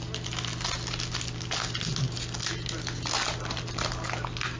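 Foil wrapper of a trading card pack crinkling and tearing as it is worked open by hand: irregular crackles, with louder bursts about two seconds in, midway through and near the end.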